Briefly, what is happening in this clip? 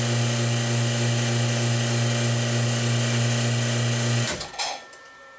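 Vacuum pump for a lathe's vacuum chuck running with a loud, steady hum.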